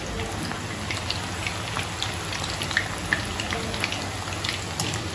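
Battered chicken pieces deep-frying in hot oil in a kadai: a steady sizzle dotted with many small, irregular pops and crackles.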